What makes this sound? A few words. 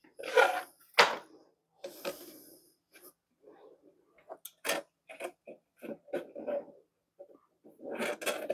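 plastic handling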